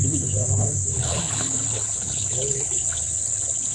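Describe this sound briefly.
Water splashing and running off as a person is raised out of a pond after full-immersion baptism, over a steady high-pitched insect drone.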